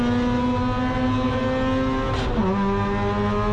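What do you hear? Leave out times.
Mazda RX-8's 192 PS four-port Renesis rotary engine at racing speed, sounding through a home-built long-tube exhaust with a Borla rear silencer.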